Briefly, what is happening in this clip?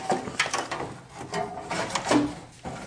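Old 12-volt ride-on-toy battery being worked loose and pulled out of a scratch-built RC bulldozer: a run of irregular knocks, scrapes and clatter of the battery box and body panels.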